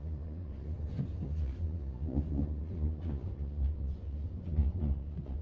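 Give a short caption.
Inside a diesel multiple-unit passenger train running along the line: a steady low drone from the engines and wheels, with scattered brief clicks and knocks from the track.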